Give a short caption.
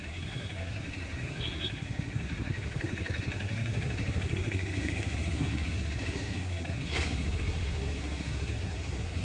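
Outdoor street ambience.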